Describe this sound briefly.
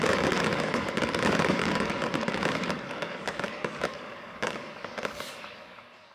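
Stadium pyrotechnics crackling.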